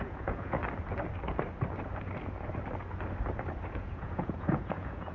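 Steady hiss and low hum of an old film soundtrack, with scattered clicks and knocks throughout.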